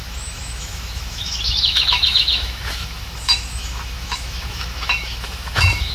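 A wooden garden gate's latch clicks, and the gate knocks shut about five and a half seconds in; that is the loudest sound. Under it runs a steady low outdoor rumble. A bird chirps at the start and gives a short run of repeated high notes about one and a half seconds in.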